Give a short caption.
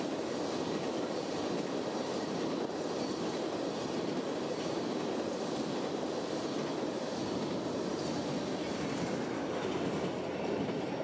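Empty railroad tank cars of an oil train rolling past: a steady, loud rumble and rattle of steel wheels on the rails.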